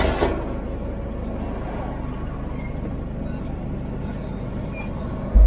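Heavy trucks passing close by a halted vehicle, over a steady low traffic hum. A lorry goes by with a rush of noise at the start, and near the end a deep, loud rumble comes as a tanker truck passes alongside.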